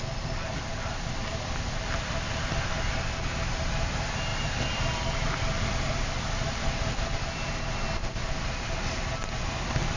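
Wind buffeting the camera microphone: a loud, uneven low rumble, with a faint steady hum underneath.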